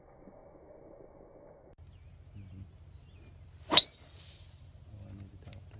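A golf driver striking the ball on a full long-drive swing: one sharp, loud crack about four seconds in, over faint outdoor background noise.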